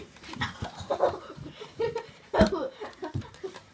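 Two boys wrestling on a carpeted floor: grunting, panting and straining voices with the knocks of bodies hitting the floor, the loudest a heavy thud about two and a half seconds in.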